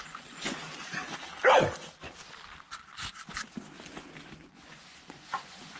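A dog barks once, sharply, about one and a half seconds in, followed by faint scattered clicks and rustling.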